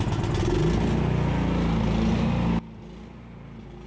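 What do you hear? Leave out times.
The 13 hp single-cylinder four-stroke engine of a tracked snowblower, just pull-started, running loud and steady.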